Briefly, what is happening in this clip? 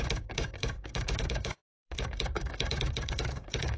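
Typing.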